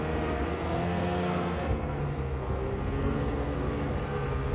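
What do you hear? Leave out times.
Snowmobile engine running hard through deep snow, its revs rising and falling again and again as the throttle is worked.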